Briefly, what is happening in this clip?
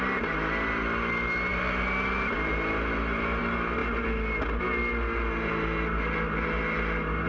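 Porsche 997.1 Cup race car's flat-six engine heard from inside the cockpit under hard driving.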